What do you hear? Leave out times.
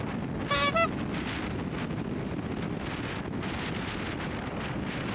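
Wind rushing over the microphone of a Honda GB350 motorcycle riding at road speed, a steady noisy rush.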